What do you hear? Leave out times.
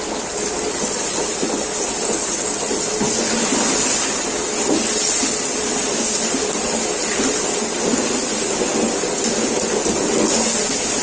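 Green beans sizzling and bubbling in a pan on a gas stove as their water cooks off in the oil, a steady hiss.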